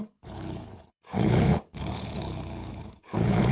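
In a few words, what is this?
big cat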